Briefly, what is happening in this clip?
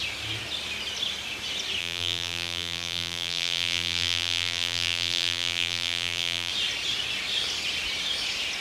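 Many birds chirping and chattering at once in a dense, continuous chorus, with a low steady hum underneath.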